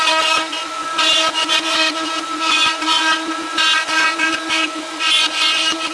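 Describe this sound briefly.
Plunge router running with a steady high whine while its bit cuts dovetails in a board, guided along a dovetail jig's finger template. The cutting noise swells and fades as the router moves from finger to finger.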